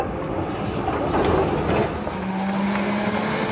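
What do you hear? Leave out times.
Tram moving off from a stop.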